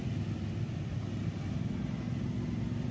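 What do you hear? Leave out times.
Electric KRL commuter trains passing close by at a level crossing, with a heavy, continuous rumble of wheels and running gear.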